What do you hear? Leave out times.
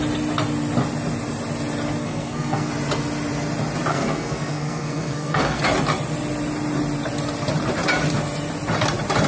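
Komatsu tracked hydraulic excavator's diesel engine running steadily under load as the bucket pushes over trees.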